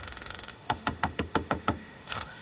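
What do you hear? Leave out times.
Fingers tapping on a weathered wooden picnic-table plank: a short rattling buzz.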